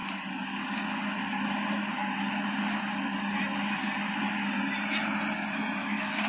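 JCB 225 crawler excavator's diesel engine running steadily under digging load, a constant drone with hydraulic and machine noise, and a few light clicks.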